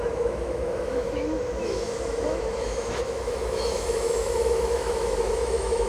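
Taipei MRT metro train running, heard from inside the passenger car: a steady low rumble with a constant hum, and a higher hiss that grows about one and a half seconds in.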